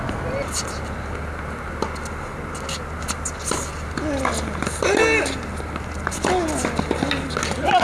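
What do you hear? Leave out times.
Tennis-court ambience.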